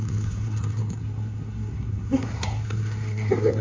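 Pop Rocks popping candy crackling and fizzing in a mouth: a faint, dense crackle of tiny pops that thins out after about a second. A brief rustle follows a little past two seconds in.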